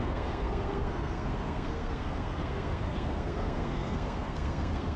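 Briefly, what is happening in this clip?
Steady rumble of traffic on the elevated highway viaduct overhead, an even noisy hum that never breaks.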